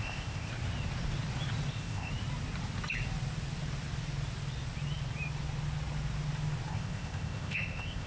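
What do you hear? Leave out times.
Birds calling faintly.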